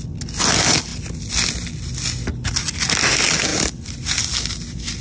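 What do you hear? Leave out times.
Wet, soapy Sahara dry-floral foam being crushed and crumbled between fingers.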